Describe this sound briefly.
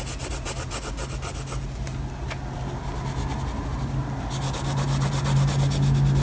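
Graphite pencil shading on paper: a faint, steady scratching of the lead rubbing back and forth, pausing briefly a few times when the pencil lifts.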